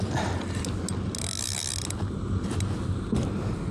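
Penn spinning reel being cranked, its gears whirring steadily as line is wound in, with a few sharp clicks and a brief hiss about one and a half seconds in.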